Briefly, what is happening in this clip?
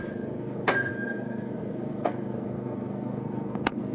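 A motor running steadily.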